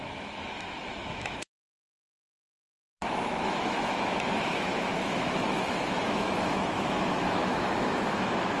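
ST43 diesel locomotive and its freight wagons passing, a steady rumbling noise of engine and wheels. The sound drops out to dead silence for about a second and a half about one and a half seconds in, then comes back louder.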